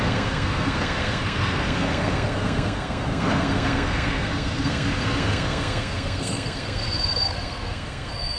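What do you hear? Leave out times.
Retro train hauled by an SM42 diesel-electric locomotive running on the rails with a steady low rumble.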